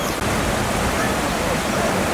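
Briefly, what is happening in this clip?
Outdoor ambience.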